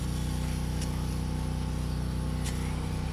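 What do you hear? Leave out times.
Hand wire brush scrubbing rust and brake dust off a truck's bare front wheel hub and steering knuckle: a continuous scratchy rubbing, over a steady low machine hum.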